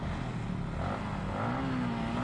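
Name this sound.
motorcycle engine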